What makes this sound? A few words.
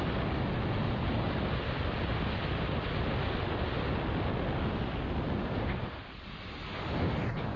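wind noise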